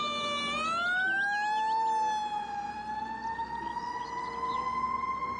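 Fire truck siren wailing loudly over the truck's engine rumble as it drives past. Its pitch dips slightly, then slides up over a couple of seconds and holds high before cutting off suddenly near the end.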